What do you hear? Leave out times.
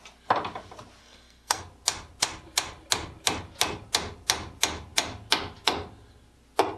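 Hammer taps driving a glue-coated wooden dowel into a drilled hang hole in the wooden handle of a North Brothers 1530A X egg beater drill, to plug the hole.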